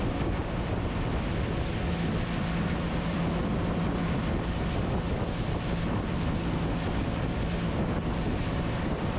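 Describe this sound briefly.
Outboard motor of a small fiberglass fishing boat running steadily under way, with water rushing past the hull.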